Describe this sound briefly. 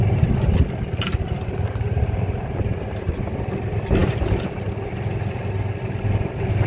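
Golf cart driving along a paved cart path: a steady low motor drone with a constant hum.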